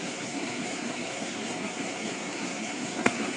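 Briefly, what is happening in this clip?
Automatic car wash heard from inside the car: a steady rush of water spray and spinning cloth brushes against the body and windows over the hum of the wash machinery.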